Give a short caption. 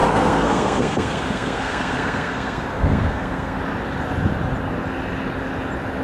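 Engine noise of something passing by.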